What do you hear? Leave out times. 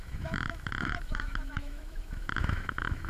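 Water washing and slapping against the hull of a 420 sailing dinghy under way, with scattered small knocks.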